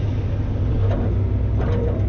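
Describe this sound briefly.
Bobcat 463 skid-steer loader's diesel engine running steadily under load while it pushes and grades dirt.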